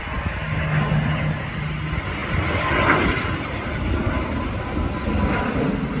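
Engines of an airliner on landing approach, a steady noise growing slowly louder as it nears overhead, with wind gusting on the microphone.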